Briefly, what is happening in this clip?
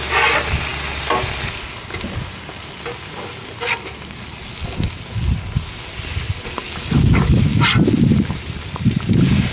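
Food sizzling on a hot flat-top steel griddle, with a metal spatula repeatedly clacking and scraping against the steel as it chops potatoes and turns scrambled eggs.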